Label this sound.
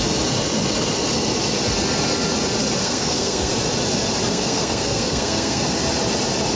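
wind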